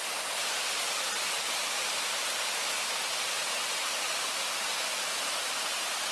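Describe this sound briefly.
Small waterfall pouring over a rock ledge onto boulders: a steady, even rush of splashing water.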